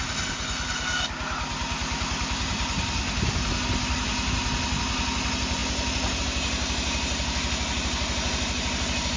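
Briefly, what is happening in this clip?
Engine-driven band sawmill running steadily while its blade rips lengthwise through sengon (albizia) timber.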